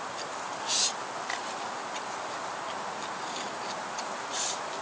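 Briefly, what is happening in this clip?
Chopsticks clicking and scraping against a metal mess tin while eating, a scattering of light clicks and a few short scrapes over a faint steady hiss.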